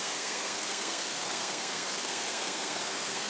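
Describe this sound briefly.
WashTec Combiwash rollover car wash at work on a car.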